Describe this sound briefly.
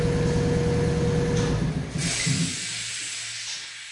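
Air compressor running.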